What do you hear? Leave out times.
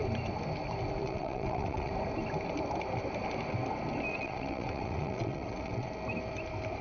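Underwater sound: a steady mechanical whirring with several held tones that drop out and come back, over a hiss of air bubbles from scuba divers' exhaled breath.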